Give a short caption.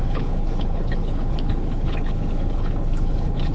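Chewing a fried chicken finger, with small scattered mouth clicks, over a steady low hum inside a car cabin.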